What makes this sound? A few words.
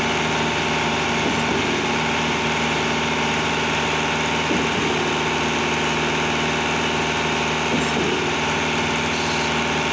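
concrete pump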